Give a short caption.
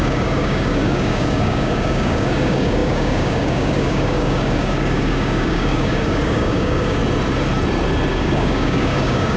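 Helicopter in flight heard from inside the cockpit: a loud, steady drone of engine and rotor, with a thin high whine over it.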